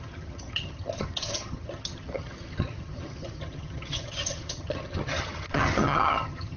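Drink being sipped through a straw from a paper fountain cup, with faint short slurps and sucking hisses, then a brief loud vocal sound about five and a half seconds in.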